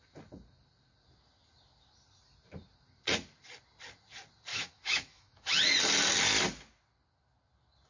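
Cordless drill driving a screw into a wall panel: a string of short trigger bursts, then about a second of steady running with a rising motor whine.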